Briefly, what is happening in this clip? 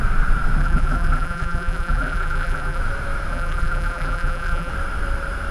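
Wind buffeting an action camera's microphone high on a skyscraper face: a gusting low rumble over a steady higher hiss.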